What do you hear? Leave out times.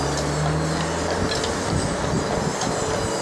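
Horse tram rolling along its rails, its wheels clacking and rumbling over the track, with the horse's hooves clopping irregularly on the wet road.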